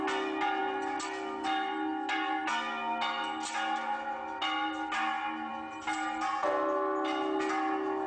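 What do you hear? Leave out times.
Church bells rung in a festive repique, many quick strikes overlapping in a continuous ringing peal, calling the faithful to Mass.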